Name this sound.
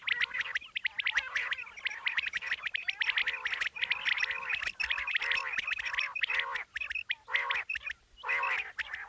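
quail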